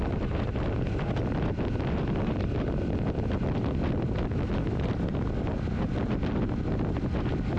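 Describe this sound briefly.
Heavy wind noise on the microphone of a 1982 Yamaha XS400 Maxim ridden at speed.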